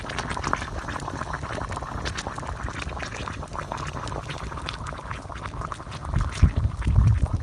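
Water boiling hard in a wok, a steady bubbling made of many small pops. About six seconds in there are a few louder low thuds lasting about a second.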